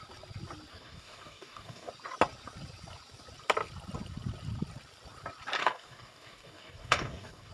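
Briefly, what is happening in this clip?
Bamboo poles knocking against each other and against the bamboo frame as they are handled and laid down.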